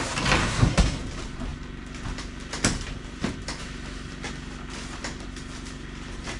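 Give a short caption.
Irregular knocks, thumps and scrapes of someone climbing about a wooden greenhouse frame and handling its clear plastic roof panels.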